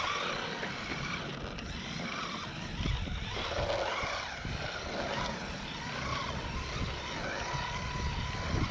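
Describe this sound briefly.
Small brushed-motor RC drift car (Su Chi Yu 16301 / JJRC Q117E, 390 brushed motor) being driven, its motor whine rising and falling in pitch as it speeds up and slows.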